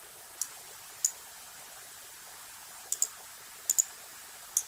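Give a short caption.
Computer mouse clicking: about a dozen short, sharp clicks, some single and some in quick pairs, at irregular intervals over faint room tone.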